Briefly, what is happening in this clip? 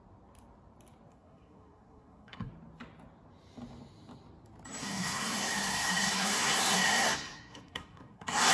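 Cordless drill-driver driving a screw into the drawer's bottom panel.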